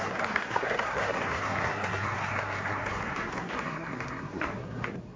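A church congregation applauding, with a few voices mixed in, dying away about a second before the end.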